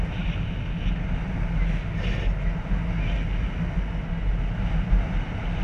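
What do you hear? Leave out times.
Motorbike engine running under way, heard from a camera mounted on the moving bike, with steady wind noise on the microphone.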